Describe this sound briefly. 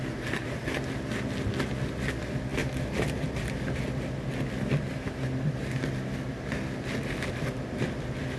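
Bubble wrap around a parcel crinkling and crackling in irregular clicks as hands grip and turn it, over a steady low hum.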